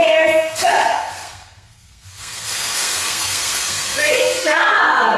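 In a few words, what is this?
woman's voice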